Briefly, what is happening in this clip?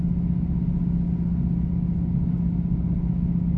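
Cabin sound of a British Rail Class 156 Super Sprinter diesel multiple unit under way, heard from inside the passenger saloon: the underfloor Cummins diesel engine runs with a steady hum over wheel-and-rail rumble.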